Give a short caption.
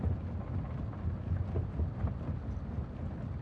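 Stone crusher machine crushing rock: a steady low rumble with frequent irregular cracks and knocks of stone breaking.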